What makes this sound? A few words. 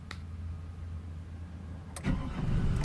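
truck engine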